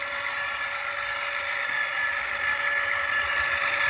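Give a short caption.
Sound decoder in an HO-scale ES44AC model locomotive playing its GE diesel engine sound through the model's small speaker while the train runs.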